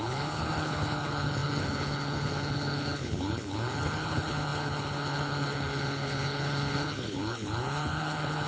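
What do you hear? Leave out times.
Two-stroke chainsaw cutting into an old coconut-palm log, the engine held at high revs under load.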